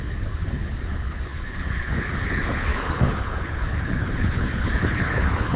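Wind buffeting a GoPro's microphone while riding a bicycle, heard as a steady low rumble, with a hiss that swells in the middle.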